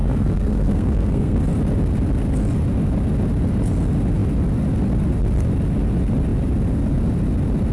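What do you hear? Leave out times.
Boeing 737 jet engines at takeoff power, a loud, steady, deep roar heard from a cabin seat over the wing through the takeoff run and into the climb.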